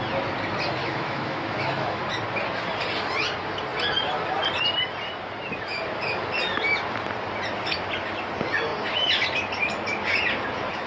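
Many caged parrots and parakeets chirping and squawking in short calls over a steady background hiss, with a longer wavering whistle-like call near the end.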